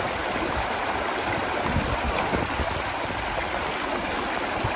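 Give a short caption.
River water rushing steadily, an even noise with no break.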